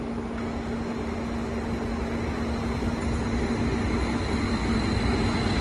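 Vy Class 75 (Stadler FLIRT) electric multiple unit approaching and pulling into the platform. It grows steadily louder, and a thin high whine comes in during the second half.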